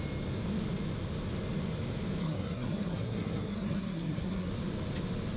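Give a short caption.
A seaplane's engine and propeller droning steadily in flight. A faint high whine drifts slowly up and down in pitch.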